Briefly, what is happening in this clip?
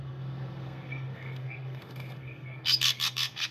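Ashy drongo calling in irregular bursts: short clear whistled notes mixed with harsh rasping calls and a few curved whistles.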